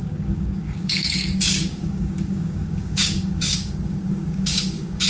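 Aerosol spray-paint can sprayed in seven short hissing bursts: two quick pairs, then a run of three about half a second apart. A steady low hum runs underneath.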